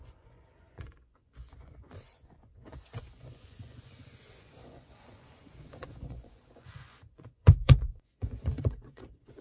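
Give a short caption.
Hands working a Jeep Compass's interior trim: a series of plastic clicks, knocks and thunks from the seat-adjustment levers, the dashboard and the sun visor's mirror cover, with short quiet gaps between.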